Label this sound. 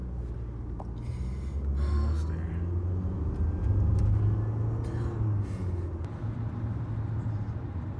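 car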